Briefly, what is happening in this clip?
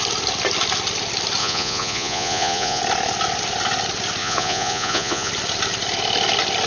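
Water rushing and splashing through a running gold trommel, with gravel clicking and rattling in the turning drum and a faint steady hum underneath.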